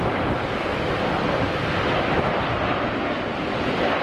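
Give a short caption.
Jet engines of a Hainan Airlines Airbus A330 on the runway.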